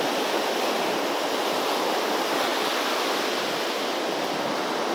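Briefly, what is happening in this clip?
Sea swell waves breaking on the beach.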